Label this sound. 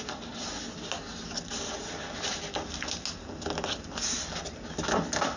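paper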